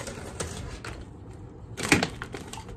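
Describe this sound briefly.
Sharp knocks and clicks of wooden rack parts being handled and fitted together during assembly, with stretches of rustling in between and more clusters of knocks later.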